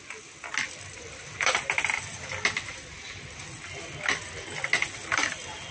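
Small plastic balls clicking and rattling down the spiral plastic ramps of a roll-ball tower toy. The sharp clacks come about once a second as balls are dropped in and land on the tiers, with a quick run of rattles about one and a half seconds in.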